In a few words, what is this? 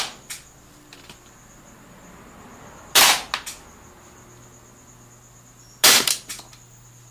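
airsoft pistol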